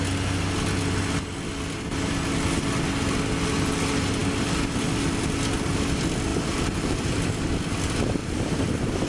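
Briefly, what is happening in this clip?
Heavy diesel engines of a Mitsubishi Fuso dump truck and a Sumitomo HA60C asphalt paver running at work: a steady low drone. The drone changes in level and pitch abruptly several times.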